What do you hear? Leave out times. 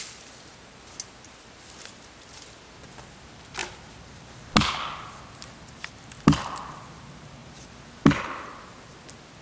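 Axe chopping dry branches lying in snow.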